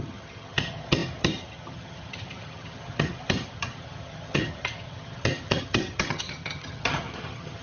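Hammer striking metal parts in quick groups of two or three blows, each with a short metallic ring, over a low steady hum.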